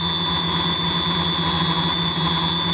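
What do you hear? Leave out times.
Homebuilt drone's motors and propellers whining steadily in flight, heard up close from the camera on board, with several steady tones over a rushing hiss.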